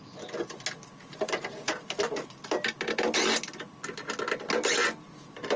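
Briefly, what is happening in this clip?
Cordless driver whirring in short bursts as it backs screws out of a microwave oven's sheet-metal casing, mixed with sharp clicks and clatter of the screws and metal panels being handled.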